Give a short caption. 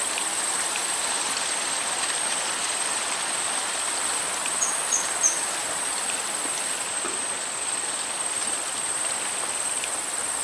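Steady droning of insects such as crickets in open rural surroundings, with a continuous high-pitched buzz.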